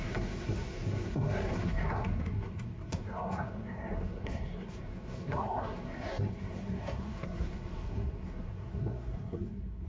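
Kone MonoSpace passenger lift car running, heard from inside: a steady low hum as it travels, with a thump about one and a half seconds in and background voices.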